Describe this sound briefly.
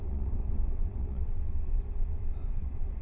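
Car driving at a steady speed through a road tunnel: continuous low engine and tyre rumble with a steady drone, heard from inside the car.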